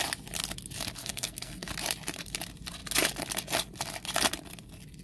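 Foil wrapper of a Panini Select UFC trading-card pack being torn open and crinkled by hand, a dense crackling that dies down near the end.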